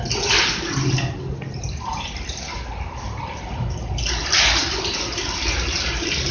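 Ballpoint pen drawing lines on notebook paper: a few faint scratchy strokes, the longest about four and a half seconds in and a short one near the end.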